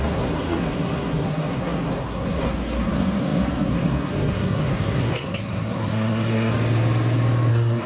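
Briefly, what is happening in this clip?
Trucks in a convoy driving past on a wet road.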